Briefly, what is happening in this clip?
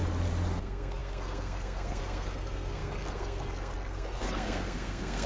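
Outrigger boat's engine running steadily under wind and rushing water.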